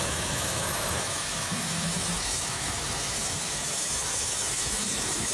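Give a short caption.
Pressure washer's high-pressure water jet blasting grime off a masonry wall, a steady loud hiss.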